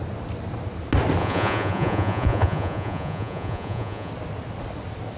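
Fireworks display: a loud bang a little after half a second in, two lighter bangs about a second later, and a quick cluster of three bangs near the end, over a steady low rumble.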